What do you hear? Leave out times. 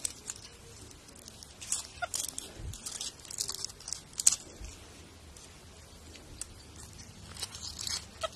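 Leaves being crushed by a person: irregular crunching and crackling in bursts separated by short pauses.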